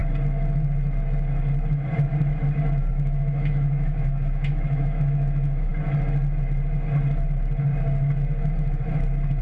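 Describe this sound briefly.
Tractor towing a row-crop lister bar through a field, with a steady, unchanging low drone from the engine and rumble from the implement.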